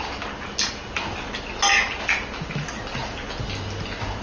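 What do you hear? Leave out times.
Metal fork clinking and scraping on a ceramic plate while gathering up pasta and sauce: a few sharp clinks.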